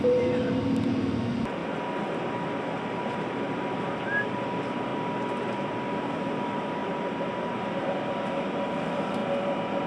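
Steady cabin noise inside an Airbus A380 airliner, the rush of cabin air and engines with a faint steady whine. A lower rumble drops out abruptly about one and a half seconds in.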